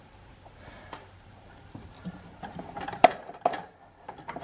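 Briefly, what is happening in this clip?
Hose-clamp pliers clicking and scraping on a spring clamp as the lower radiator hose is worked off the thermostat housing.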